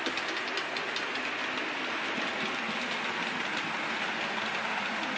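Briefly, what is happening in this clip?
A 4mm-scale model train of coaches rumbling past, its wheels clicking over the rail joints.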